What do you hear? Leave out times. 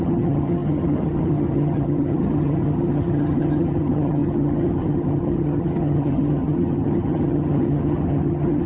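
Steady, low cabin drone of an airliner descending to land, heard from inside the cabin: engine noise and rushing air, even throughout.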